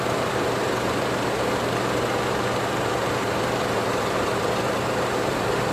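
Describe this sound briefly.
Steady low hum with a constant hiss over it, unchanging throughout, with no distinct events.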